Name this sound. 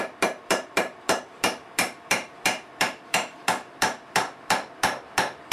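hammer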